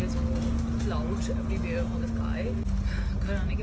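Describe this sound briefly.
Bus interior.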